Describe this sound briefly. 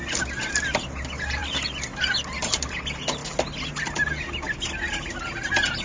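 A brood of quail chicks, about two weeks old, peeping and cheeping in short calls. The calls come continually and overlap, over a low steady hum and a few light clicks.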